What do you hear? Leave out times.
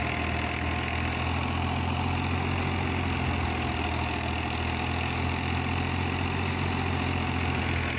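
Massey Ferguson 240 tractor's three-cylinder diesel engine running steadily under load, driving a wheat thresher through its PTO shaft.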